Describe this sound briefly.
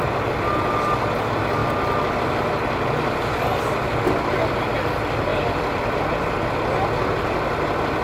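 Semi trucks' diesel engines rumbling past.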